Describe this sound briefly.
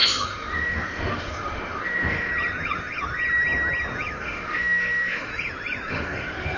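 Car alarms going off after nearby shell explosions.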